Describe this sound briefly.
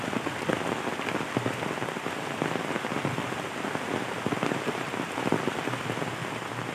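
Heavy rain pouring down on trees and undergrowth: a steady hiss of rainfall with many close drops ticking on leaves.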